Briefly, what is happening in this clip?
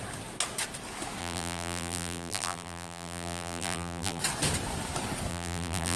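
Aimix concrete mixer pump running steadily during a pour, pushing concrete out through its delivery hose. Frequent sharp knocks and scrapes of shovels and rakes working the wet concrete sound over it.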